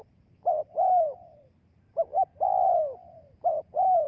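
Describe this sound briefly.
Spotted dove cooing.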